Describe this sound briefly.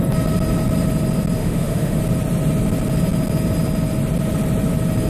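Bell 206B3 JetRanger helicopter in cruise flight, heard from inside the cabin: a loud, steady drone of the main rotor and Allison 250 turboshaft, with a steady whine riding over it.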